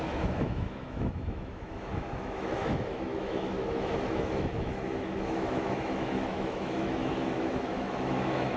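Steady rumble of an Airbus A321's CFM56 jet engines as the airliner rolls out and slows on the runway after touchdown. Wind buffets the microphone briefly about a half to one and a half seconds in.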